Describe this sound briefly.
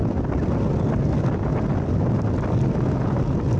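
Steady wind rushing over the microphone of a camera moving along a road: a dense, unbroken low rumble.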